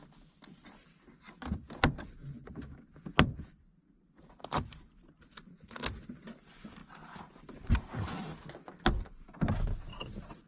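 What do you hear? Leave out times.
Sharp clicks and knocks with fabric rustling as Suzuki genuine-option window shades are pressed into the car's windows and pleated curtains are drawn.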